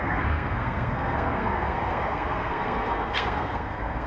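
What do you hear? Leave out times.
Steady hum of city traffic from the streets below, with wind rumbling on the microphone and a couple of light clicks.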